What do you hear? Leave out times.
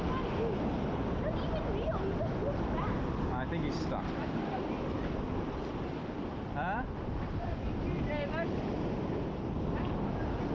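Ocean surf washing in over a rocky reef ledge, steady throughout, with wind noise on the microphone.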